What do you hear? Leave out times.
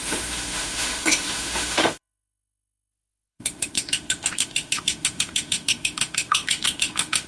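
Eggs frying in a hot pan: steady sizzling with frequent sharp crackles and pops.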